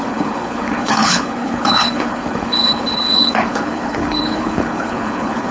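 Kitchen dishes and utensils clattering: a short rattle, then a couple of knocks and clinks, the sharpest about three seconds in, with a thin high tone coming and going.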